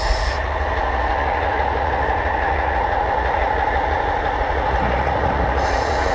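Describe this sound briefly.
Underwater, a steady mechanical hum from the propeller-polishing machine running.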